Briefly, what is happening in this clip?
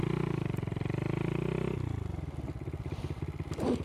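Honda Monkey 110's single-cylinder engine running under way.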